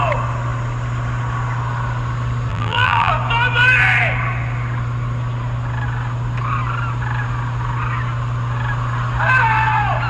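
Strange warbling, gobble-like calls in three bursts, at the start, about two and a half to four seconds in, and again near the end, over a steady low hum. The calls are presented as the call of a skinwalker.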